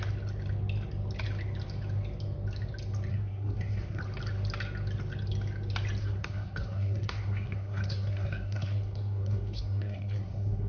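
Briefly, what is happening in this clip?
Wooden spatula scraping and pressing thick juice pulp through a wire-mesh sieve, with juice dripping into a glass jug: many small irregular clicks and scrapes over a steady low hum.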